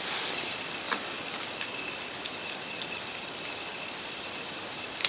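Small plastic Beyblade parts being handled, with scattered faint clicks and one sharper click near the end. A brief rustle comes right at the start.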